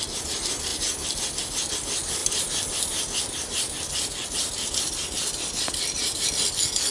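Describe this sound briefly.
Steel knife blade stroked rapidly back and forth on a wet Aizu Japanese natural whetstone, a middle-grit nakatoishi with only a thin slurry on it: a steady, fast, hissing scrape. The sharpening raises a burr on the edge.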